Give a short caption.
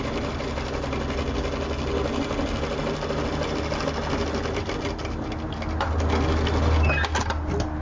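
Industrial single-needle lockstitch sewing machine stitching a side seam.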